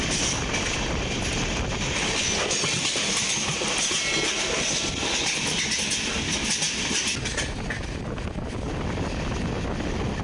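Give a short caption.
Passenger train running at speed, heard from inside the coach near the door: steady wheel-on-rail running noise.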